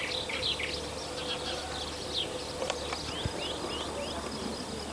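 Small birds chirping and twittering, many quick high calls that thin out after the first second or two, over a steady low hum. There is one sharp click about three seconds in.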